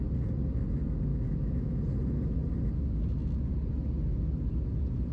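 Jet airliner cabin noise: a loud, steady low rumble of the engines and airflow heard from inside the passenger cabin.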